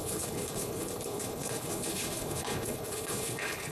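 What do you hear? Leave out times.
Rustling and light clicking of flower stems being twisted together by hand.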